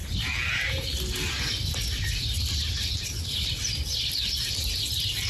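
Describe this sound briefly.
Baby rabbits nibbling apricot leaves and twigs held out to them, with small chewing clicks, over a low steady rumble and high chirping in the background.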